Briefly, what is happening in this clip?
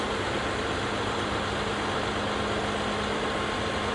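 Diesel engine of an International 4900 bucket truck running steadily, driving the hydraulics that raise and extend the Altec aerial boom.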